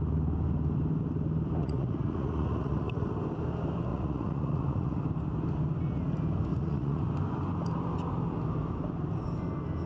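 Steady road traffic: motor vehicle engines running and passing in a continuous, loud hum, with a few short clicks.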